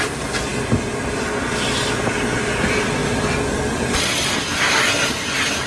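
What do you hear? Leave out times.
A vacuum cleaner hose runs steadily, sucking broken window glass out of a car's leather seats.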